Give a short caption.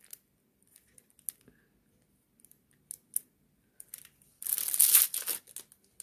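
Clear plastic packaging crinkling and rustling in irregular bursts as gloved hands unwrap and handle makeup brushes.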